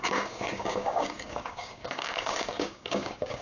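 Packaging being handled: a sharp knock of cardboard shortly after the start, then scattered rustling and crinkling as the box is opened, and a louder crinkle near the end as the plastic-bagged case comes out.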